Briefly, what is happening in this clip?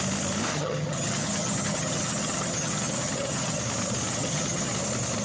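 A 540-cubic-inch supercharged alcohol drag-boat engine running loud and steady while it is being tuned.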